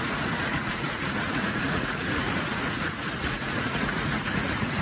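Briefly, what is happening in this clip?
Heavy hail falling on the ground and on parked vans: a dense, steady noise of countless small impacts.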